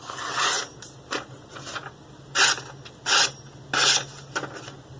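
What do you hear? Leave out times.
KitchenAid 7-inch santoku knife slicing through scraps of thin printed paper in a string of short, crisp papery swishes, with two longer rustles. This is a sharpness test of a freshly sharpened and stropped edge.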